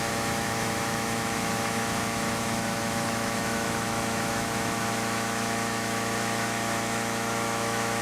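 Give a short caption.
Engine-driven inflator fan running steadily, blowing air into a hot air balloon envelope.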